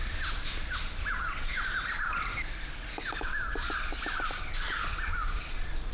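A bird calling in a run of short, repeated sweeping notes, over a steady low rumble. A quick run of light clicks comes about halfway through.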